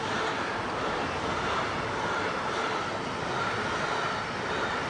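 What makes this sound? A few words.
freight train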